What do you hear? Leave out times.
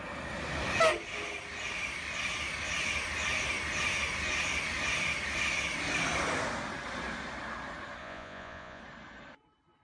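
An express passenger train passes through at speed. Its rush of wheels and air builds up.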